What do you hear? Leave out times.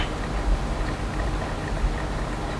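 A quiet, steady low hum.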